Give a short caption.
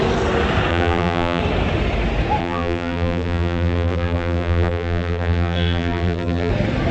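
Busy city street: a steady rumble of passing traffic mixed with the voices of people around.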